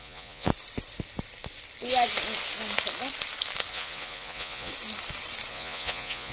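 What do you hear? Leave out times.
Hot oil crackling and spitting in an aluminium wok.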